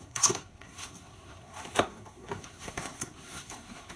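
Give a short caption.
Cardboard box being opened by hand: flaps rubbing, scraping and rustling.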